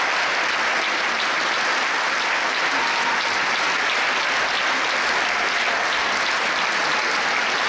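Large concert-hall audience applauding, a dense, steady clapping.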